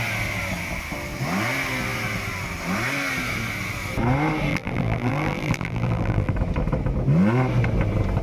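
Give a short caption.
BMW M2's turbocharged straight-six being revved in quick blips, about eight of them, each rising and falling in pitch and dropping back to idle in between.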